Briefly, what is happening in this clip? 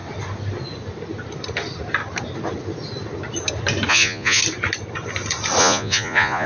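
Metal kitchen utensils and a frying pan clinking and scraping against a ceramic serving plate as cooked tuna and its sauce are dished out.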